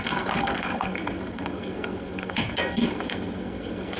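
Light clicks and clatters of a spoon and eggs knocking in a bowl of ice water: a quick flurry in the first second, two sharp clicks near three seconds and one more near the end.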